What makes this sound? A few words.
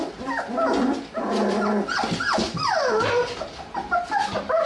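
puppy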